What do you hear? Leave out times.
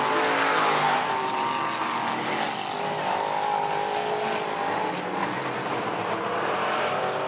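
A pack of dirt-track modified race cars running hard around the oval, several engines at once, their pitch rising and falling.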